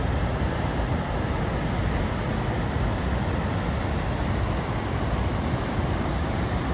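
Gullfoss, a large two-tiered waterfall, with a steady, unbroken rush of falling water, deep and even throughout.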